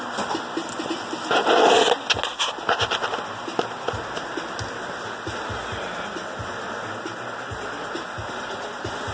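Handling noise as statue parts are worked by hand: a loud rustling clatter about one and a half seconds in, then a quick run of small clicks and knocks, then only faint occasional ticks.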